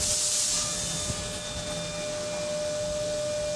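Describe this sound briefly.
DATRON CNC milling machine between cuts: a few knocks.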